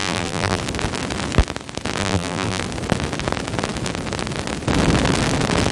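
Cassini spacecraft's Radio and Plasma Wave Science recording played as sound: a steady hiss scattered with sharp pops and crackles, each pop a dust particle from Saturn's faint ring striking the spacecraft. The hits grow denser and louder for about a second near the end.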